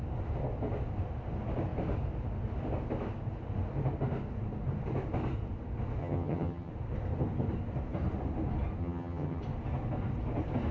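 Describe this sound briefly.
Japanese electric commuter train running, heard from inside the carriage: a steady rumble of wheels on rails with repeated clickety-clack over the rail joints.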